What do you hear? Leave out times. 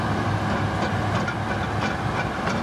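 Hitachi Zaxis crawler excavator's diesel engine running steadily under working load, with a steady higher whine over its low hum.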